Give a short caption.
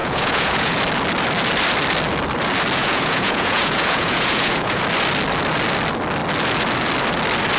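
Loud, steady wind noise buffeting the microphone of a camera mounted on a racing bicycle moving at about 37 km/h.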